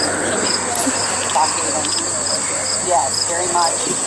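Insects calling: a steady high-pitched buzz with a separate chirp pulsing about twice a second, under faint voices of people talking. A single short click about a second in.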